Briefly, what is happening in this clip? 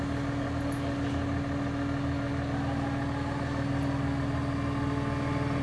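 Mobile crane's engine running steadily with a constant low hum while it hoists a steel frame.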